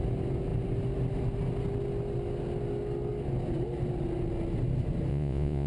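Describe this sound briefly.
C5 Corvette Z06's 5.7-litre LS6 V8 running hard on track, heard inside the stripped race cabin. Its pitch climbs slowly over long stretches, broken by a few sudden drops.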